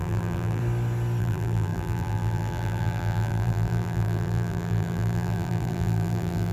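AAON rooftop makeup-air heat-pump unit running in heating mode, its compressor giving a steady low hum with fainter steady tones above it. The newly replaced reversing valve has shifted over, and the unit sounds a little better.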